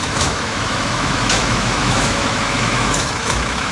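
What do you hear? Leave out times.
Diesel garbage truck running.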